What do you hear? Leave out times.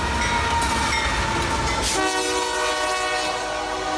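Diesel freight locomotive's air horn sounding four blasts, long, long, short, long: the grade-crossing signal.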